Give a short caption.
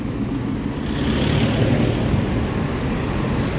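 Street traffic.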